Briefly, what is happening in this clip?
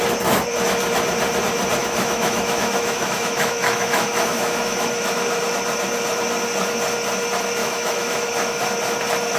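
RIDGID K-50 sectional drain cleaner running steadily, its motor spinning the cable down a clogged floor drain, with a constant hum.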